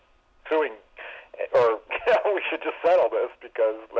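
Men talking, their voices thin and cut off at the top, as if over a telephone line.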